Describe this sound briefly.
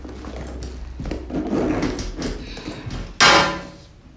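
Leather handbag and its metal hardware being handled: irregular rustling and soft knocks.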